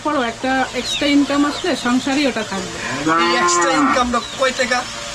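One long animal call about three seconds in, rising and then falling in pitch, among shorter broken calls earlier on.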